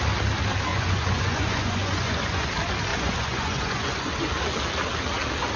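Steady hiss of rain falling, with a low rumble that fades about one and a half seconds in.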